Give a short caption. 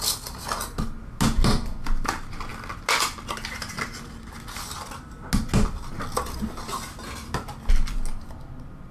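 A cardboard hockey card box being opened and its cards in hard plastic holders taken out: irregular clicks, taps and rustles of cardboard and plastic being handled.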